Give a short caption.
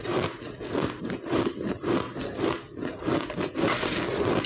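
Close-up crunching of finely blended white ice being bitten and chewed, a dense run of sharp crunches with no pause.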